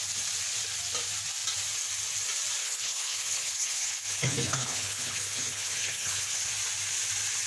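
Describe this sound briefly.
Chopped ubi leaves sizzling as they stir-fry in hot oil in a metal wok, with a spatula stirring and scraping them through the pan. The sizzle is a steady hiss throughout.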